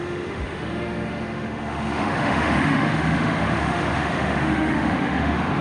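Street traffic: a motor vehicle engine running close by, with a low hum and road noise that grow louder about two seconds in as it passes.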